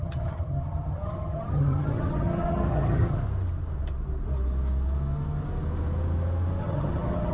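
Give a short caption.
1952 Willys Wagon under way, its engine running with a whine that climbs in pitch as it picks up speed.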